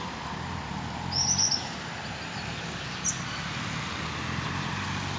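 Coleiro (double-collared seedeater) giving a short burst of high chirping notes about a second in and one sharp note a little past halfway, over the steady hum of road traffic that swells near the end as a car passes.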